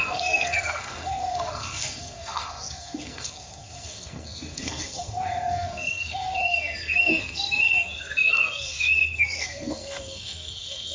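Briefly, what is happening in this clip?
Birds calling.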